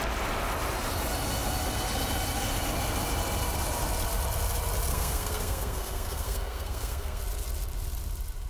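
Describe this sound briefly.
Flamethrower jetting fire in one long continuous burst.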